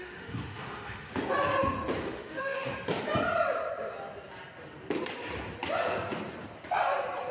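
Taekwondo sparring: several dull thuds of kicks striking padded chest protectors and feet slapping on foam mats, mixed with short shouted voices.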